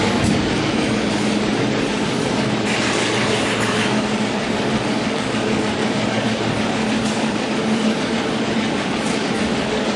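Razor wire forming machine running, crimping blade tape onto steel wire: a steady metallic clatter, briefly louder and hissier about two and a half seconds in.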